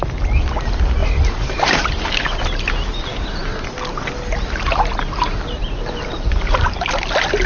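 Pond water sloshing, with a few splashes and knocks, as a carp of about 9 kg is lowered into the water to be released. A single sharp knock comes about two seconds in and a cluster of splashes near the end, over a steady low rumble.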